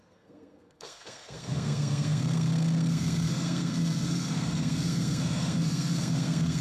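Ducati Streetfighter V4 SP's 1,103 cc V4 started on the starter after a click, catching about a second in and then idling steadily and loud on its stock exhaust. Its dry clutch rattles with a fast 'cak-cak-cak' that sounds like a broken engine but is normal for this bike.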